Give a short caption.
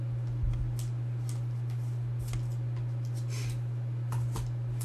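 Trading cards being handled: scattered faint clicks and slides of card edges and fingers on card stock, over a steady low hum.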